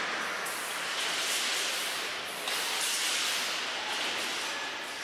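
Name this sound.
rebar bender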